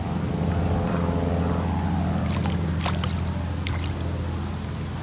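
A low, steady engine drone that grows louder about half a second in and eases off near the end, with a few faint clicks around the middle.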